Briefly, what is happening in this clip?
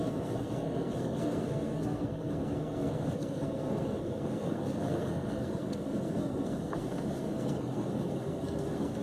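Steady in-cabin road noise of a Chevrolet Cavalier cruising on a snow-covered highway: an even engine and tyre rumble with no changes.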